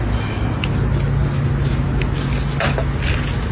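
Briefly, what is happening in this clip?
Steady high-pitched drone of insects outside, with a few sharp clicks and taps.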